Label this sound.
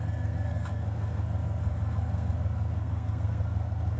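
diesel locomotive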